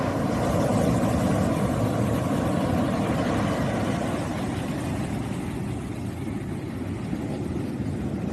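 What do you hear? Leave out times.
Ocean surf breaking on a sandy beach.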